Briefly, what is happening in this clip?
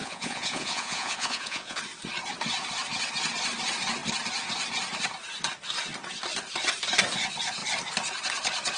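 Wire balloon whisk beating a thin batter in a plastic mixing bowl.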